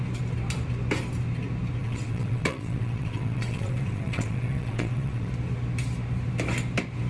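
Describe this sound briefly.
Metal tongs clicking and scraping on a steel tray, many short clicks, over a loud, steady low machine hum.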